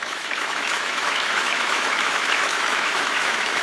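Large audience applauding: dense, steady clapping that swells over about the first half second.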